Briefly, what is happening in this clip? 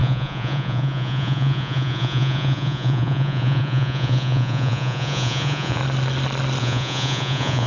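Ford 8700 tractor's turbocharged six-cylinder diesel running loud and flat out at a steady pitch while hauling a pulling sledge.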